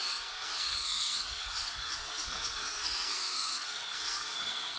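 Power drill spinning a long bit into soil, boring a hole in the dirt. The motor whine rises and dips in pitch several times, then cuts off suddenly just before the end.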